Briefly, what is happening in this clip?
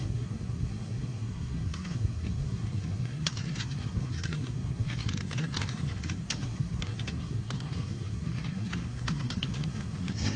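Typing on a computer keyboard: runs of quick keystrokes with short pauses between them, over a steady low hum.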